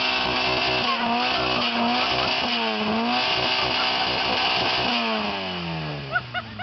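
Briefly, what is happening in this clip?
Car engine and exhaust revved hard from idle.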